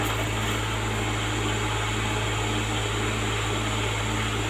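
Excavator's diesel engine running steadily, a low even drone with no change in speed.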